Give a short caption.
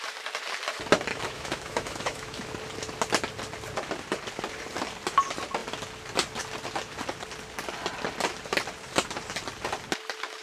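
Rain pattering on tent fabric: a dense, irregular patter of sharp drop taps.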